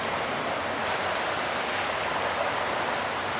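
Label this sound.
fountain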